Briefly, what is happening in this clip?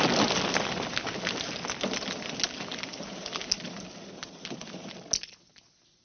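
Rubble crumbling and clattering down after a wall is smashed.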